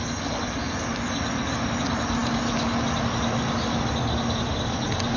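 Outdoor night ambience: a steady low hum, with faint high chirps repeating about three times a second.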